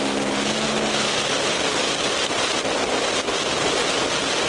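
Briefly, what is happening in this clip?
Dirt bike engine running under way on a gravel track, buried in a constant rush of wind and tyre noise.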